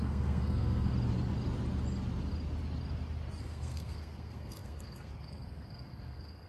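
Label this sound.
engine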